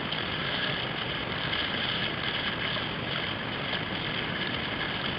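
Steady rush of water with faint paddle splashes as an old Dancer whitewater kayak is paddled across choppy water.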